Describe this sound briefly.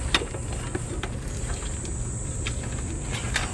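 A cat eating wet food from a metal plate: a few sharp clicks of chewing and of teeth and tongue on the dish, over a steady high insect drone and a low rumble.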